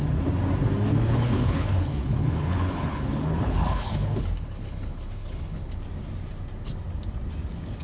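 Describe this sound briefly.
A vehicle driving uphill on a snowy road, heard from inside the cab: a steady low rumble of engine and tyres.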